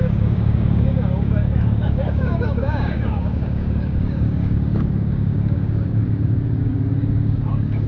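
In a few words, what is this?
car engine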